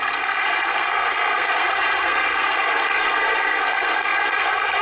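Audience applauding steadily, fading in after a moment of silence.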